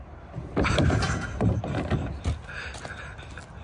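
Skateboard clattering down a hard plastic playground slide: a run of loud knocks and rattles starting about a second in and lasting about two seconds, loudest at the start.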